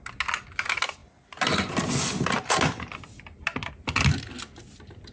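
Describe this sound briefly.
Die-cast toy ambulances being handled: scattered light clicks and taps of small metal and plastic parts.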